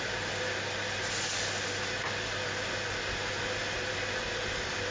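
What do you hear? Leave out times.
Steady background hiss with a low hum, like a running fan or air conditioner.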